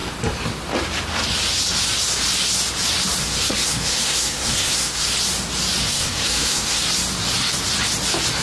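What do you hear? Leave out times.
Paper towel rubbing back and forth across a wood-grain tabletop, a soft hiss in repeated strokes, wiping away a cleaner-sprayed smudge. Before the wiping settles in, a run of faint clicks and taps.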